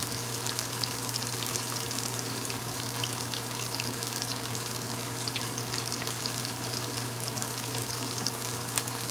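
Breaded calamari rings sizzling steadily in hot oil in a pan, with a fine crackle of small pops as they are turned with tongs.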